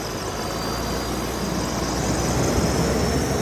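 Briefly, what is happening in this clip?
Cummins 6CTA8.3 turbocharged inline-six diesel running, its speed going up and down as the injection pump is worked by hand.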